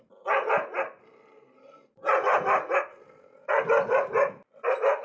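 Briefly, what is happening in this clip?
Dog barking angrily, in runs of several quick barks with short pauses between.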